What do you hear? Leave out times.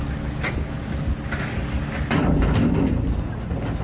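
Hitachi Zaxis 470R hydraulic excavator's diesel engine running steadily under load.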